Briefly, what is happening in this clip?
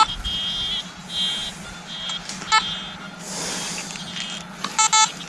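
Metal detector beeping over a buried target: a few separate short beeps.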